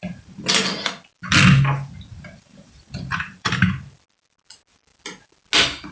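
Plastic Lego pieces being handled: a series of short clicks and knocks, with one sharp clack near the end as a long Lego plate is set down on a wooden table.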